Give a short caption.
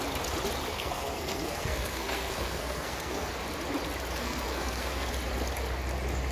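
Small woodland brook flowing, a steady rush and trickle of water, with a few faint knocks.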